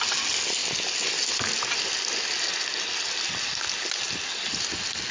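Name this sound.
frying fat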